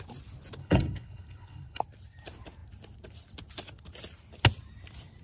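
Scattered light clicks and knocks, with a sharp knock about a second in and another near the end.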